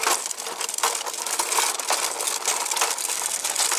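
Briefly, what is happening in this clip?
Plastic wheels of a Fisher-Price baby walker rolling over gritty pavement: a continuous crunching crackle with many small clicks, heard close up through a camera mounted on the walker.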